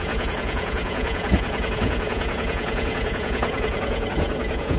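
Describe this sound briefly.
Ford 4600 tractor engine running steadily while the tractor stands.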